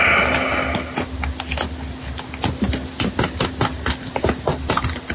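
A swish fades out at the start, followed by faint, irregular clicks and taps from handling rigid plastic top loaders and trading cards. The clicks grow more frequent from about halfway through.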